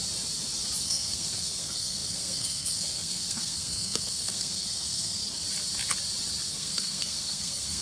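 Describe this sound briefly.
Steady, high-pitched insect chorus that runs unbroken, with a few faint clicks scattered through it.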